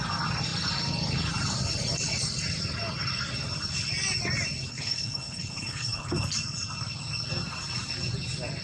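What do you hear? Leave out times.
Steady high insect drone holding two even pitches.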